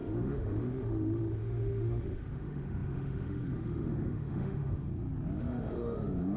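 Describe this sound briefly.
Honda dirt bike engine running on a dirt trail, close to the microphone, its pitch rising and falling as the throttle is worked.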